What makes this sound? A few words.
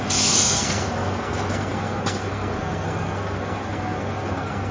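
heavy vehicle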